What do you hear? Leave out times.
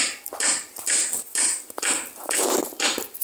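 Black-and-white colobus monkey chewing dry maize kernels.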